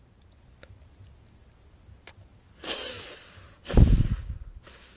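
Close breath noise on a phone's microphone: a breathy hiss about three seconds in, then a loud, muffled blast of breath right on the microphone about a second later.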